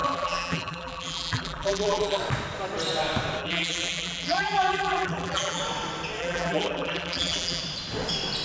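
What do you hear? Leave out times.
Basketball bouncing on a gym floor during live play, with repeated sharp bounces, and players' voices calling out, echoing in a large hall.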